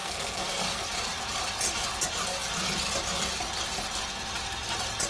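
Electric immersion blender running steadily in a skillet of hot melted butter as heavy cream is poured in: a steady motor whir with the liquid churning.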